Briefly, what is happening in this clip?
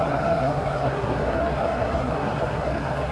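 Conrail diesel-electric freight locomotive approaching slowly.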